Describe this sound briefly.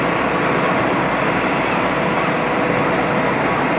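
Large cruise ship under way at close range.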